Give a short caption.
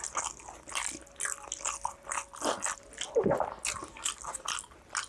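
Close-miked eating by hand: wet chewing and smacking of water-soaked rice with frequent crunchy bites.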